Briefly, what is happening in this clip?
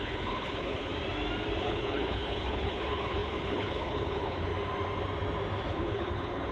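Class 323 electric multiple unit pulling away from a standstill.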